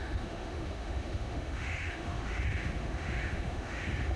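A crow cawing five times in a row, evenly spaced, starting about two seconds in, over a steady low traffic rumble.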